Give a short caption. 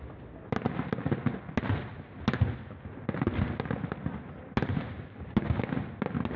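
Aerial fireworks shells bursting.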